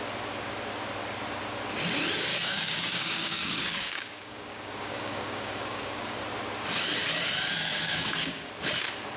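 Cordless drill boring holes in a plastic kayak deck: two runs of about two seconds each, each starting with a rising whine as the motor spins up, then a brief blip of the trigger near the end. A steady fan hum runs underneath.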